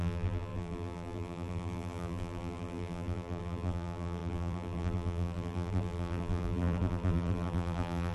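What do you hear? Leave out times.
Wind rushing over an action camera's microphone while riding a Honda Beat scooter, its small single-cylinder engine running steadily beneath it, with road traffic around.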